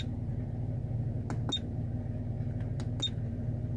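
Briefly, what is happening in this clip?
Steady low rumble of a car engine heard inside the cabin, with a dozen or so sharp short clicks scattered through, from the buttons of a mirror-mounted dashcam being pressed.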